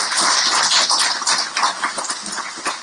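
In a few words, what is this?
applause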